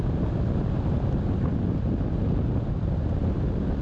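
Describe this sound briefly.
Steady road and wind noise from a car driving on a wet road, with wind rumbling on the microphone.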